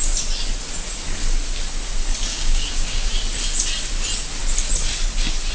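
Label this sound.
bird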